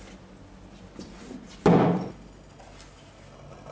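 A single hard knock about two seconds in, with a faint click a little before it: sample containers being handled on a lab bench.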